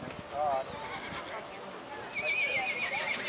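A horse whinnying: a long, high, wavering call that falls slightly, heard near the end over background chatter.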